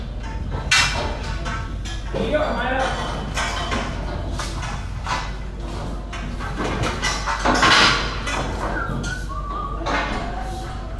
scaffolders at work
(Sony PCM D50)
7 August 2014, 15:35